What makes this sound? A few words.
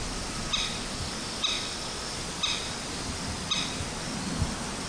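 kingfisher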